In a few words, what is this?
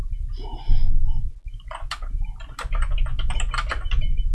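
computer keyboard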